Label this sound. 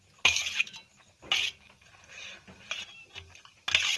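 cutlery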